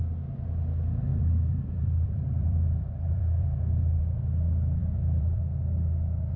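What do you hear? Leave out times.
Wind buffeting the microphone: a loud, steady low rumble that flutters throughout.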